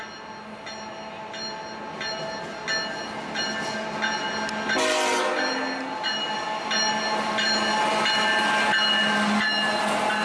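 Two GE ET44AC Tier 4 freight locomotives approaching and passing close, their V12 diesel engines running with a steady drone that grows louder as they near. A bell rings steadily about every two-thirds of a second throughout, and there is a brief horn sound about four and a half seconds in.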